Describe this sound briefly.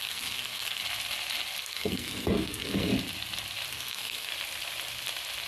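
Masala chicken pieces sizzling in a non-stick frying pan on leftover heat after the gas flame is turned off, a steady high hiss slowly dying down.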